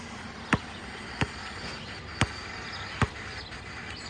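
Basketball dribbled on an outdoor asphalt court: five sharp bounces, unevenly spaced, the last about a second before the end.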